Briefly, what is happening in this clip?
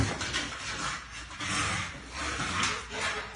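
American bully dog making noises as it jumps up at balloons on a bench, with several dull thumps.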